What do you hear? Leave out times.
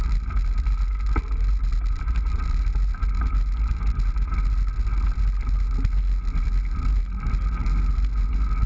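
Steady low rumble of wind and road vibration on a bicycle-mounted camera riding along a tarmac path, with a faint steady whine above it.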